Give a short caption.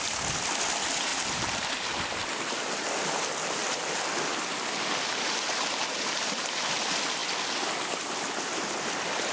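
Muddy flash-flood runoff rushing across a field and along fence lines: a steady, loud rush of flowing water.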